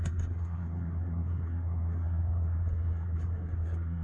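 A steady low hum, with a few faint light clicks of bolts and small metal parts being handled on a TH400 transmission's valve body, once near the start and twice about three and a half seconds in.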